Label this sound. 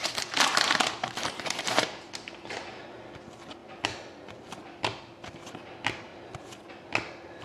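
card pack wrapper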